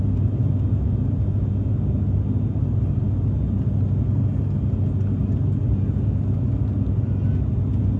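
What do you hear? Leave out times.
Cabin noise inside an ATR 72-600 turboprop airliner in flight: the steady, deep drone of its Pratt & Whitney PW127M engines and propellers, unchanging throughout.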